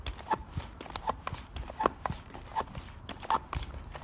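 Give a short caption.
Foot-operated floor pump worked steadily by foot.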